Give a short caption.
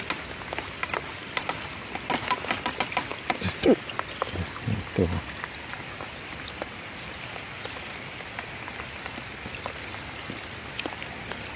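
Rain falling steadily.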